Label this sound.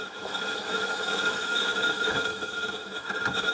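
machine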